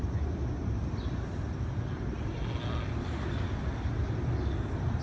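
Steady low rumble of outdoor background noise, like distant city traffic.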